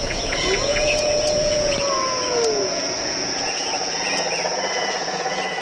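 Swamp ambience: a steady high insect trill with scattered bird chirps. About a second in comes one longer, lower call that drops in pitch at its end.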